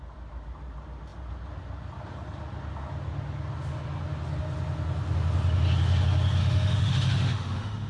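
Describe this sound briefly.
Diesel locomotive approaching and passing close by.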